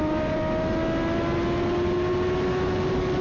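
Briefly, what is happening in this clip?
Kawasaki Ninja ZX-10R's inline-four engine pulling hard at high speed.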